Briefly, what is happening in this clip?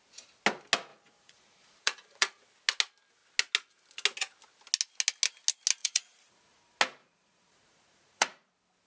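Steel screwdriver shanks snapping onto small neodymium magnets one after another.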